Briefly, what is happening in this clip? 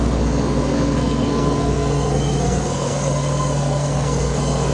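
Fishing boat's diesel engines and deck machinery running steadily while the purse seine net is hauled aboard.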